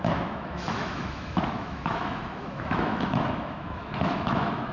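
Padel rally: the ball is struck by rackets and bounces off the court and walls, making a string of sharp pops about half a second to a second apart that echo in a large hall.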